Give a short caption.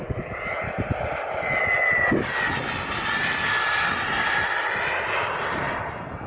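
Miniature gas turbine of a radio-controlled model jet whining as the plane flies overhead.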